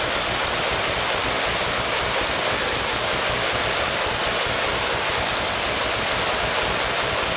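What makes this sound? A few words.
electric arc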